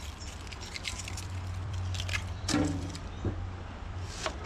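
Kitchen knife peeling and slicing an onion on a wooden chopping board: scattered short clicks and crackles of blade and papery skin, the sharpest knock about three seconds in.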